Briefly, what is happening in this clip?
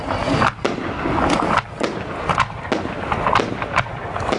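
Aerial fireworks shells launching and bursting: a quick, irregular series of sharp bangs, about ten of them, over a steady background hiss.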